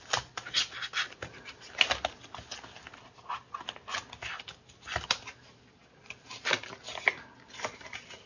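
Paper money and envelopes being handled by hand: irregular rustling and crinkling with short crisp snaps, quieter for a moment past the middle.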